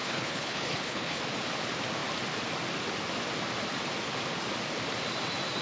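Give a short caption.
Shallow, clear forest stream running over stones: a steady, even rush of flowing water.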